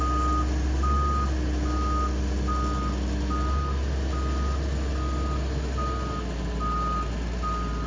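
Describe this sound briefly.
Doosan DX140W wheeled excavator's backup alarm beeping in a steady, evenly spaced series while it moves, over its diesel engine running.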